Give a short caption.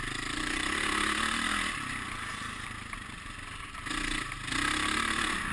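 Dirt bike engine being ridden hard, revving up and falling back over and over.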